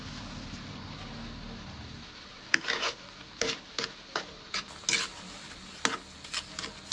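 A metal spoon scraping and knocking against a metal pan while stirring sugar into thick mango pulp. The sharp, irregular strokes start just under three seconds in and come about two a second. Before them there is a steady low rumble.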